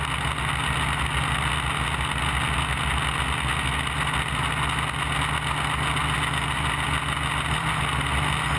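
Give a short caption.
Gaui 500X quadcopter's brushless electric motors and propellers running steadily in flight, heard close up from a camera mounted on its frame, as a steady hum made of several held tones.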